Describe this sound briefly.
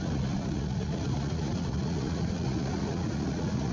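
Steady roar of ocean surf breaking on the beach, an even rushing noise with no distinct events.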